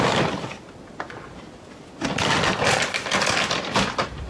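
Plastic bag of grated cheese crinkling as it is handled: a short spell at first, then, after a pause of about a second and a half, a longer run of crackling lasting about two seconds.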